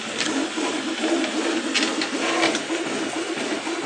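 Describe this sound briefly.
XYZ da Vinci 1.0A 3D printer printing, its stepper motors running near-silently on SilentStepStick drivers, so the motion is mostly a soft hum.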